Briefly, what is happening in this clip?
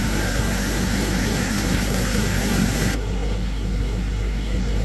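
Ashok Leyland (Leypower) silent diesel generator set started with the ignition key, catching at once and settling into a steady constant-speed run.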